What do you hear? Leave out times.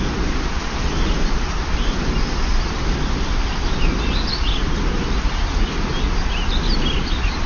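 Steady white noise with a deep rumble underneath, mixed with recorded garden birdsong.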